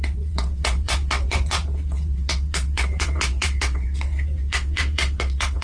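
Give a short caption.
Pomegranate half being knocked on its skin side with a kitchen utensil to shake the seeds out onto a plate.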